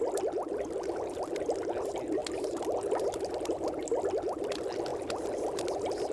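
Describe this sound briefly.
Steady bubbling, liquid-like background sound, with scattered faint clicks.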